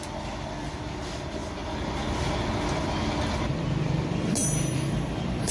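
Steady low rumble, then two sharp ringing metal strikes about a second apart near the end: a hammer hitting a handled steel punch held on a hot leaf-spring axe blank on the anvil.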